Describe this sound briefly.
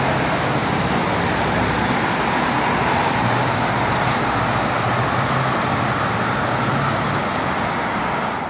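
Road traffic on a busy city avenue: a steady wash of cars running past with a low engine hum.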